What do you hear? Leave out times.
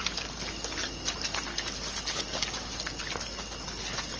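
Stray dogs eating from foil trays: faint, scattered chewing and crunching clicks.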